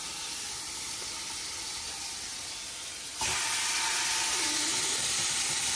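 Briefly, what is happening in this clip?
Chicken and pork frying in oil in a pan.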